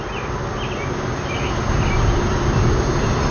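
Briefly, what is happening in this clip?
Outdoor summer ambience: insects chirping in a high, rapidly pulsing trill. It is mixed with stretches of low rumbling noise, and the background changes abruptly several times where the shots are cut.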